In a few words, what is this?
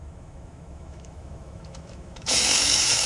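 air jet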